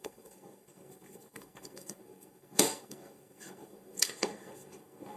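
Handling noise from an Azodin KP3 paintball pump marker: small plastic-and-metal clicks and taps as fingers work at its breech and ball detents, with two sharper clicks about three seconds in and about four and a half seconds in.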